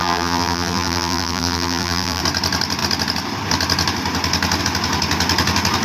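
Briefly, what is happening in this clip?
Engine-driven concrete mixer and bucket-hoist machinery running steadily.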